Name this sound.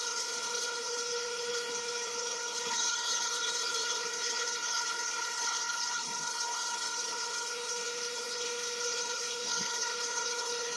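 CNC router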